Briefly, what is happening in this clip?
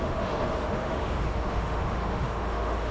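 Steady rumble of wind and tyre noise from riding an e-bike along a paved pathway.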